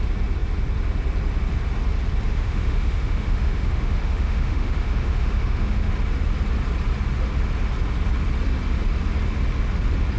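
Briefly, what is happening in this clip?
Steady low rumble of a car heard from inside the cabin, with a faint steady hum over it.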